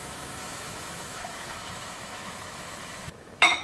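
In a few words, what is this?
frying pan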